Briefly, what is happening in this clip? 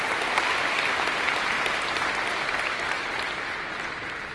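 Audience applauding.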